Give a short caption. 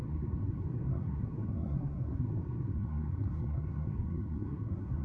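Boeing 737 MAX 8's CFM LEAP-1B engines and airflow heard inside the cabin during the climb after takeoff.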